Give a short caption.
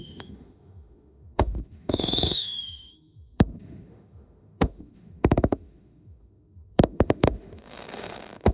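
Consumer fireworks going off in a series of sharp bangs.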